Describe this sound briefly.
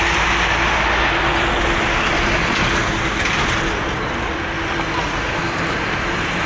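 Airbus A330-200 airliner's jet engines at idle thrust as it taxis and turns onto the runway.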